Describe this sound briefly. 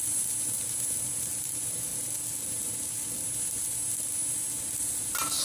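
Broccoli florets sizzling in hot oil in a carbon-steel wok.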